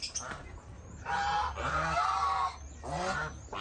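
Domestic geese honking loudly: a long drawn-out call in the middle, then a shorter call near the end.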